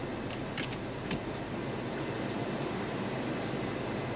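Cabin noise of a 2023 Chevy Colorado ZR2 pickup creeping along a rough dirt forest trail: a steady low rumble, with two sharp knocks about half a second in and half a second later.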